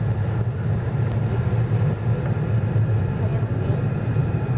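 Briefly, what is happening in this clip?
Steady cabin noise inside a Boeing 777 airliner on descent: a loud, even drone of engines and airflow with a low hum and a faint steady whine.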